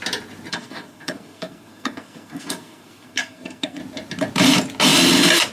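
Cordless drill-driver backing out screws from a microwave oven's chassis: a string of light clicks and knocks, then the drill runs in two bursts near the end, the second longer at under a second.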